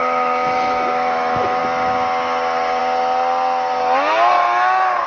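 Yamaha snowmobile engine running at a steady high pitch, then revving higher about three and a half seconds in as the machine comes close. A brief loud rush near the end as it passes by.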